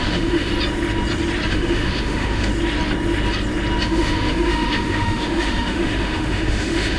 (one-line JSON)
{"title": "Luttons, UK - wind turbine ...", "date": "2017-01-09 08:21:00", "description": "wind turbine ... lavalier mics in a parabolic ...", "latitude": "54.13", "longitude": "-0.55", "altitude": "102", "timezone": "GMT+1"}